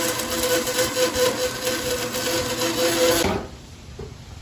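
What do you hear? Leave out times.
Horizontal metal-cutting band saw with a 10 tpi bimetal blade running and cutting through aluminium tubing wrapped in polyester fabric, a steady machine hum.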